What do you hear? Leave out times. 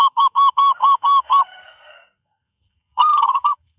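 Zebra dove calling.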